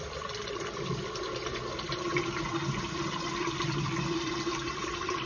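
Tap water running steadily while a vacuum cleaner's dirty sponge filter is washed under it, with a steady tone in the flow.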